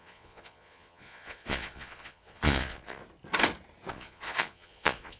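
uPVC balcony door being pushed shut and its lever handle worked to lock it: a run of thunks and clunks, the loudest about two and a half seconds in.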